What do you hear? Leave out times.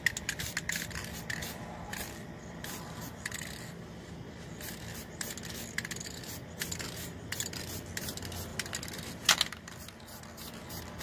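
Aerosol spray paint can spraying onto a car body panel in many short, quick bursts, with a faint steady hum underneath.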